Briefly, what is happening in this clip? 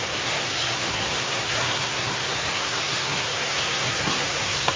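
Waterfall pouring over a rock ledge into a pool.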